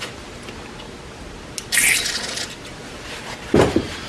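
Handling at a bench vise: a brief rustle of a paper shop towel being rubbed over a freshly tapped steel railroad-spike hook, then a short sharp knock near the end.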